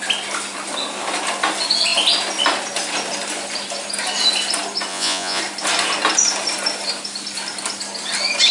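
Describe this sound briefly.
Young caged European goldfinch singing quietly: soft, scattered twittering notes and short chirps, with a couple of sharp clicks between phrases.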